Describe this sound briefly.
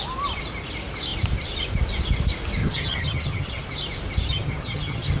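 Outdoor ambience of insects and birds.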